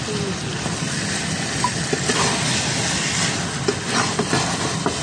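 Mushrooms cooking in gravy in a pan over a wood fire, sizzling faintly, with a few light clicks of a metal spatula stirring against the pan in the second half.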